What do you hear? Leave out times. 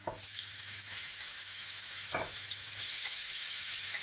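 Sliced garlic and finely chopped onion sizzling in hot oil in a frying pan as they are stirred with a silicone spatula.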